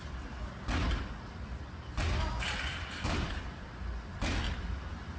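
A chair being slammed again and again against a door at its lock: six heavy blows, about one a second.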